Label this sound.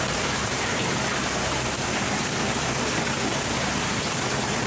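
pouring water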